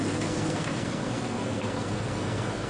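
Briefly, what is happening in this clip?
Valtra T162e tractor's diesel engine pulling a Lemken plough under load at low revs, running steadily at about 1000 rpm.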